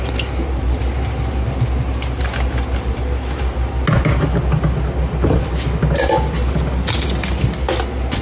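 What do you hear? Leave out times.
Red liquid cleaner squirted from squeeze bottles onto wet sponges in a stainless steel sink, with dripping and a fine crackle of popping bubbles.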